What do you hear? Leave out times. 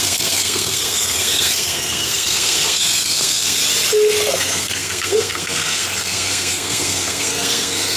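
High-pitched whine of several 1/8-scale RC motorcycles' electric motors, the pitch repeatedly rising and falling as the bikes accelerate and brake through the corners.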